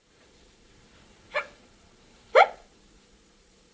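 Two short dog-like yips, a softer one and then a louder one about a second later.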